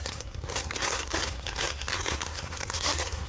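Clear plastic bag crinkling in quick, irregular crackles as a notebook is worked out of it by hand.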